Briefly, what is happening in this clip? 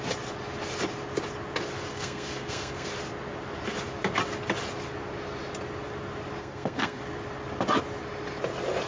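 Sisun portable 12-volt pressure washer pump running with a steady whine while it sprays water onto the truck's rubber floor mat.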